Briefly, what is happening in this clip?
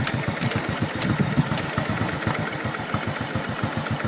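An engine idling steadily, a fast, even pulsing at low pitch over a steady hiss.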